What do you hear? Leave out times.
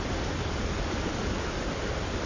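Steady rushing of a flowing river current.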